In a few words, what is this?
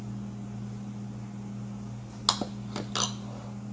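knife on plate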